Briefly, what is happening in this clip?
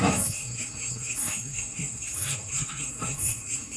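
Crickets chirping.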